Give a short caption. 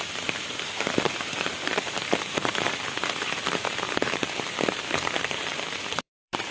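Steady rain pattering on an open umbrella overhead, a dense stream of close drop-ticks over the wider hiss of rain falling on the wet road and vegetation around.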